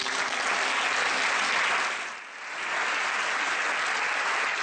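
Theatre audience applauding, a dense steady clapping that dips briefly about halfway through and then picks up again.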